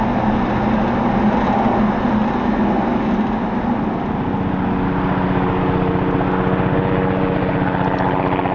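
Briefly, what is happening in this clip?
Robinson R44 Clipper II helicopter in flight, its main rotor and Lycoming IO-540 six-cylinder flat engine running steadily.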